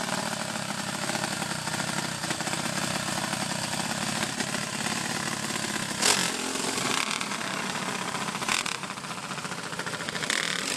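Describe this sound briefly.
Racing mini bike engine running just after being started with a handheld starter, held at a fast idle and later revved up and down again and again.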